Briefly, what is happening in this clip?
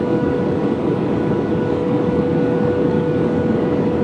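Airbus A320 passenger-cabin noise in flight: a steady drone of engines and rushing air, with a constant hum running through it.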